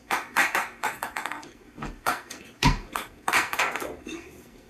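Ping-pong balls bouncing on a hard floor: a run of quick, sharp ticks at irregular spacing, some in fast clusters.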